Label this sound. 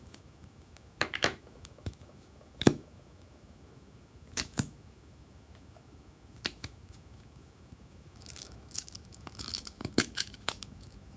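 slime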